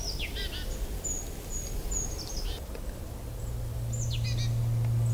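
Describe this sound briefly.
Small birds calling outdoors over a faint outdoor hiss.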